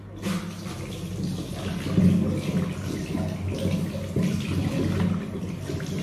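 Water running from a tap, starting about half a second in and flowing steadily.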